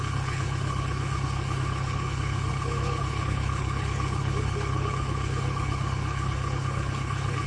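Off-road 4x4 engine idling steadily, a continuous low rumble with no change in speed.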